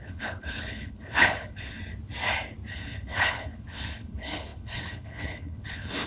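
A woman breathing hard and rhythmically during one-arm kettlebell rows, with a sharper exhale on each pull about once a second and quicker breaths in between.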